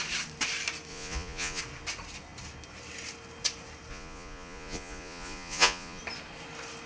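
Handling noise of a phone held to record: scattered small clicks and rustles over a steady hiss and faint hum, with one sharper click about five and a half seconds in.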